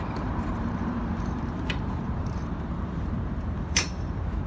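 Metallic clinks from strapping a duffel bag to a motorcycle's sissy bar with a long bungee cord: a light click near two seconds in and a sharper, louder clink about four seconds in, over steady street background noise.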